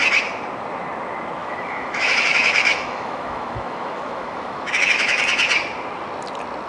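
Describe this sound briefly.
Eurasian magpie chattering.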